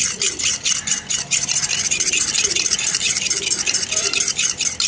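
Metal spoon stirring baby-bird hand-feeding formula in a stainless steel bowl, scraping and clinking against the sides in a fast, continuous run. This is the mixing stage, working the formula until it thickens.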